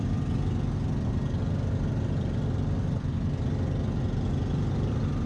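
Engine running steadily at a constant, low-pitched note.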